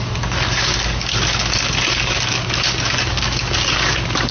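Thin clear plastic bag crinkling as it is handled, a run of quick irregular crackles starting just under a second in.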